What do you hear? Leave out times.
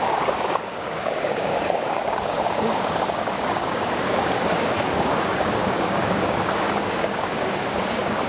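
Flowing stream water, a steady rushing noise.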